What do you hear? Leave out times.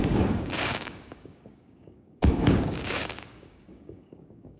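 A 2-inch, 49-shot consumer firework cake firing.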